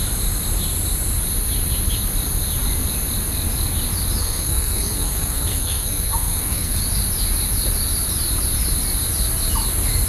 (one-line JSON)
{"title": "Tianmu, Shilin District - Hiking trails", "date": "2012-06-23 08:19:00", "description": "Hiking trails, Sony PCM D50 + Soundman OKM II", "latitude": "25.13", "longitude": "121.53", "altitude": "114", "timezone": "Asia/Taipei"}